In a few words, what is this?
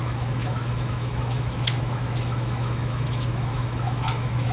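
clock movement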